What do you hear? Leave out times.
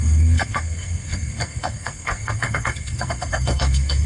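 Kitchen knife chopping a garlic clove on a wooden cutting board.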